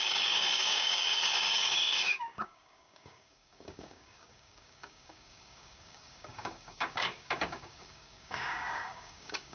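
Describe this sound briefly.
Air-acetylene torch burning with a steady hiss while brazing a copper joint on an air-conditioner condenser coil.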